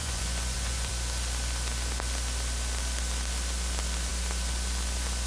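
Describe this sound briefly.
Steady hiss and low hum of an old film soundtrack, with a few faint clicks.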